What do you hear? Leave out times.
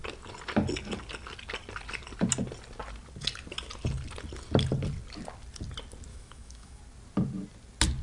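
Close-miked chewing of spicy tteokbokki, chewy rice cakes and fish cake in thick red sauce, with many short wet clicks and smacks and a few deeper thumps.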